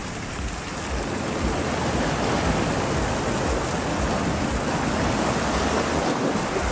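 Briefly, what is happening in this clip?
Steady rush of heavy rain and wind over a stormy sea, with wind buffeting the microphone.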